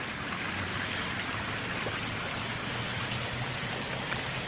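Steady rush of rainwater runoff flowing in a sheet over a gravel driveway in heavy rain.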